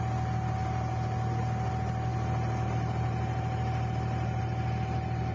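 Boat engine running steadily under way: a loud, even low drone with a thin, steady whine above it.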